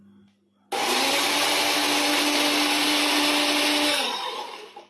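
Electric mixer-grinder pureeing mango pieces in its jar: the motor starts suddenly about a second in, runs at a steady whine for about three seconds, then is switched off and winds down.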